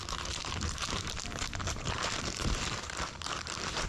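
Thick plastic packing wrap crinkling and rustling in quick crackly strokes as hands pull a wrapped part out of its bag, with one dull thump about two and a half seconds in.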